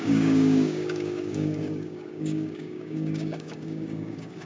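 A motor vehicle's engine running, swelling briefly about half a second in, then holding at a steady run with small rises and falls.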